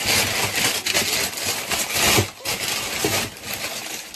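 Wrapping on a pair of new sneakers rustling and crinkling as it is pulled off by hand, in an irregular run of crackles that tails off near the end.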